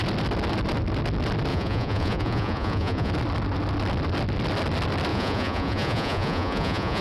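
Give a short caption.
Motorcycle engine running at road speed under heavy wind rush on the microphone.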